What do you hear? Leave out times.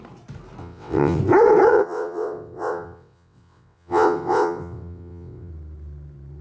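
Puppy barking in three short bouts.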